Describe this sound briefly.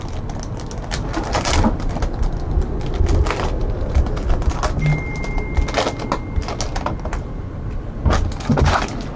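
A stack of hockey trading cards thumbed through by hand, one card at a time: faint, irregular clicks and slides of card edges against each other.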